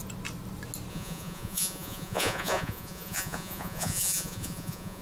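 Scattered light clicks and a couple of short rattles from handling a folding knife and a Stanley steel tape measure as the tape is pulled out along the knife.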